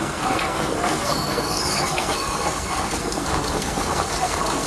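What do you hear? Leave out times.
Vintage steam road rollers driving past one after another, their steam engines and heavy iron rolls making a steady, loud mechanical running and rumbling.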